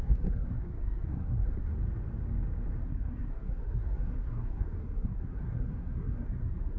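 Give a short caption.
Car driving at a steady speed with a window open: a steady low rumble of wind buffeting and road noise.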